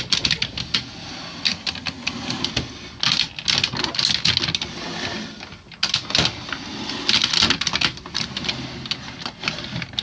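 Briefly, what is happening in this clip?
Hard plastic parts of a DX Zyuohger combining robot toy being handled, pulled off and fitted back on: a busy run of clicks and rattles.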